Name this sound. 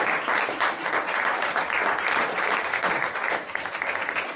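applause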